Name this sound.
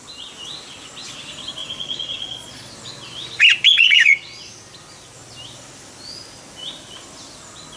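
bulbul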